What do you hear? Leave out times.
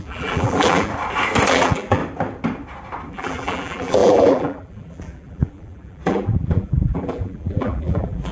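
Plastic knocks and clatter from a bagless canister vacuum cleaner being put away with its motor off: the wand and hose bump against the body and the floor.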